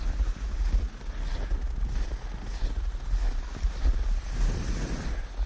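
Loaded sled dragged over a packed-snow trail, heard from a camera mounted on the sled: a steady low rumble with a scraping hiss that swells and fades. Wind buffets the microphone.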